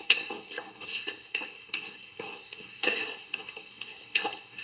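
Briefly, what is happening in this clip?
Sliced onions and shallots sautéing in oil in a metal pan, with a light sizzle. A spatula scrapes and taps against the pan over and over as they are stirred.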